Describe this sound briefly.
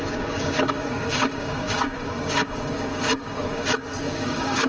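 Large kitchen knife slicing through a peeled pineapple and knocking on a wooden cutting board.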